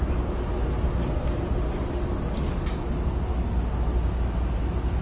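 Industrial laundry machinery running: a steady low rumble and hum, with a few faint light clicks.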